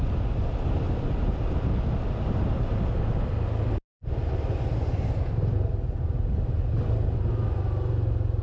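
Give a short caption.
On-board riding noise from a Yamaha FZS25 motorcycle: wind rush and road noise with its 249 cc single-cylinder engine running underneath.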